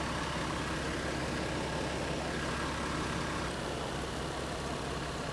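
1948 Ransomes threshing machine running steadily under belt drive: a loud, even mechanical hum.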